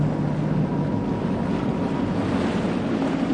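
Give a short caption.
Outboard engine of an inflatable motorboat running steadily, a low even hum under wind on the microphone and water noise.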